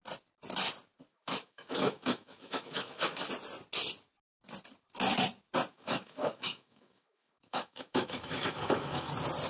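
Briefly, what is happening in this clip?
Utility knife slitting packing tape on a corrugated cardboard box.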